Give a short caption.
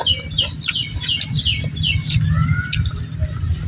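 Small birds chirping over and over, mixed with many sharp clicks and crunches of raw vegetables being chewed.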